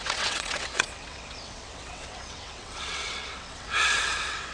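A plastic popcorn bag crinkling as a hand rummages in it, with a sharp click about a second in, and a louder rustle of the bag about four seconds in.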